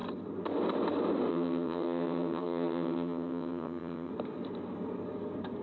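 Rifle gunfire: a dense, rapid crackle of shots with a few sharper, louder cracks standing out, clustered near the end.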